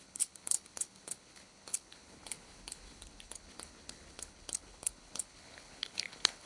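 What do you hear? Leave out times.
A person's bare back being wiped and rubbed down to clean off skin-marker ink from back mapping. The rubbing is soft and uneven.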